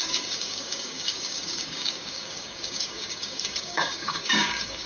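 Uthappam batter and oil sizzling quietly on a hot dosa griddle, with two short sharp sounds about half a second apart near the end.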